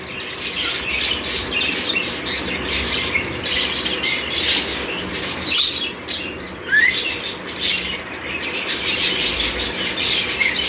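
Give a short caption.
Caged rainbow lorikeets making short, shrill screeches and chattering calls, repeated many times with irregular gaps.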